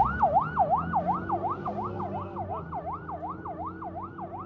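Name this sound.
siren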